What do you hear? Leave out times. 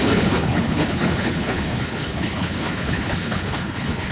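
Freight cars of a manifest train rolling past at speed, steel wheels running on the rails.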